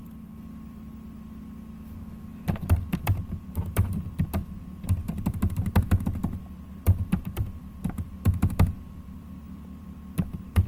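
Typing on a computer keyboard: irregular runs of keystroke clicks from about three seconds in to about nine seconds, then a few more near the end, over a steady low electrical hum.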